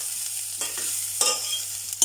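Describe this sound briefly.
Carrot, onion and spices sizzling in melted butter in a stainless steel pot, with a spoon stirring and now and then knocking and scraping against the pot in sharp short clicks.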